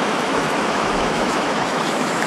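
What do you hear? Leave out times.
Steady, even hiss of wind and water on a lake.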